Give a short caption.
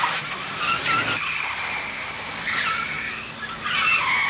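Car tyres squealing as a car skids and swerves across the road, in about three wavering squeals with the rumble of the car underneath.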